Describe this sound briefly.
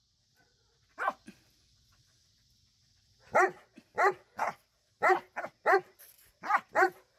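Newfoundland dogs at play, one barking over and over.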